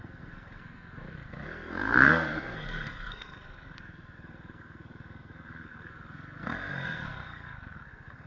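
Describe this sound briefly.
Dirt bike engines on a steep hill climb, revving up and down with bikes passing, over a steady engine drone. Several loud knocks and clattering scrapes from the bike and rider's gear sound in between.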